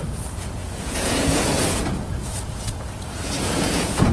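A loose steel pickup truck bed being shoved by hand across grass: a scraping rustle that swells with each push, and a single dull knock about four seconds in.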